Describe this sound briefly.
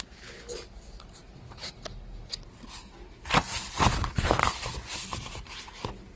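Paper pages of a paperback book rustling and crinkling as they are handled and flipped.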